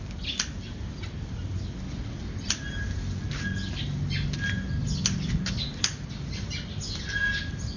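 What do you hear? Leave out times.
Birds chirping.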